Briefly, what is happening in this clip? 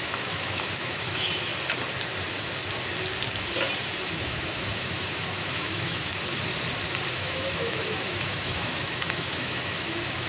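Sliced onions and green chillies sizzling steadily in hot oil in a black iron karahi, with a few light scrapes of a steel spatula stirring them. The onions are being fried down toward crisp, browned beresta.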